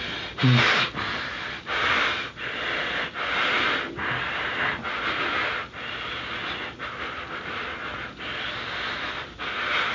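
A man gagged with a cloth breathes hard and fast through the gag, with a brief muffled moan about half a second in.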